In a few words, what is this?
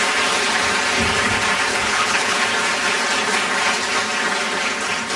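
audience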